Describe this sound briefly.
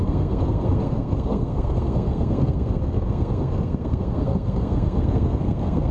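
Motorcycle engines running.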